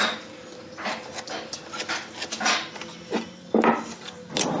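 Wood blocks and a paper template handled on a wooden workbench: light knocks and rubbing, with one sharper knock of wood on wood a little before four seconds in.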